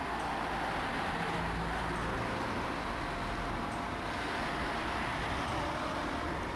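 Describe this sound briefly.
Road traffic.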